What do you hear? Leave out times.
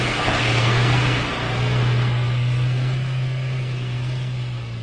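Suzuki Grand Vitara engine running at steady revs as the 4x4 drives up an off-road slope past the listener.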